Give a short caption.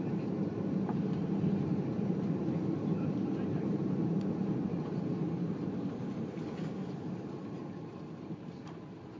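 Airbus A340-600 jet noise heard inside the cabin during the landing rollout.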